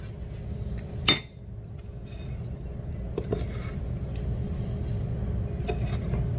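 A single sharp clink of a fork against a bowl, then soft scratchy rustling as a potato croquette is rolled and pressed in breadcrumbs, over a steady low rumble.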